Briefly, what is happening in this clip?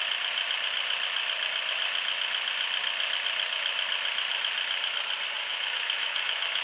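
Small engine idling steadily.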